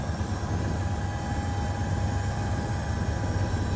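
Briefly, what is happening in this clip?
Helicopter engine and rotor heard from inside the cabin: a loud, steady drone with a constant high whine over it.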